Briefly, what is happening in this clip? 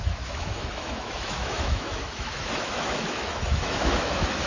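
Small waves washing onto the shore.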